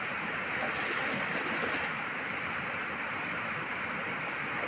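Steady rushing of a mountain river flowing over rocks and rapids.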